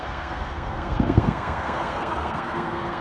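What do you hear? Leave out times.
Boeing 787 Dreamliner's jet engines during the landing roll-out.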